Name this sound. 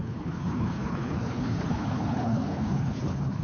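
vehicle engine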